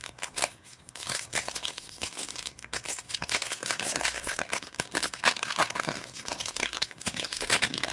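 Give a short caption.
Epoch J.League trading card pack being torn open and crinkled by gloved hands.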